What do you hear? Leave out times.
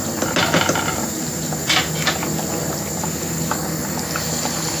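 Pot of borlotti beans in tomato sauce bubbling at a simmer, stirred with a wooden spoon.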